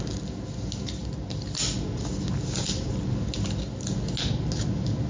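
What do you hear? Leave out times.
Plastic display bezel of an Asus ZenBook UX425 laptop being pried off the lid with a plastic pry tool: irregular sharp clicks and cracks as the bezel comes away.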